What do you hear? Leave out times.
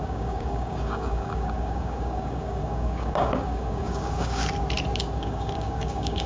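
Handling noise from unboxing a stethoscope kit: scattered sharp clicks and taps and short rustles of plastic and cardboard.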